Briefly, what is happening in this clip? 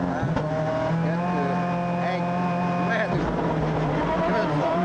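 Ford Focus WRC's turbocharged four-cylinder rally engine, heard from inside the cockpit while the car drives at speed.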